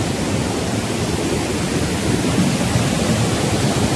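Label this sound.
waterfall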